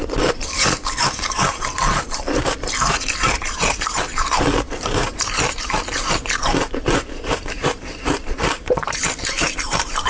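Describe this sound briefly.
Round discs of hard frozen ice being bitten and chewed: continuous, irregular crunching and cracking, one crunch quickly after another.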